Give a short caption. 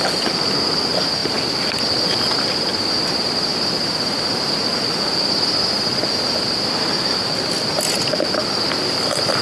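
Night insects trilling in one steady high chirr, with scattered faint clicks and crunches from a leopard chewing on a warthog carcass.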